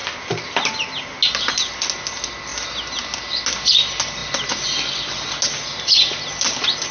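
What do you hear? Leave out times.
Small birds chirping and chickens clucking, with many short sharp chirps.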